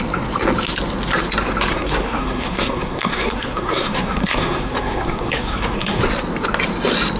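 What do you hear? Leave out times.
Spoons and forks clinking and scraping on plates during a meal of spicy fried-egg salad, with chewing. Irregular small clicks throughout.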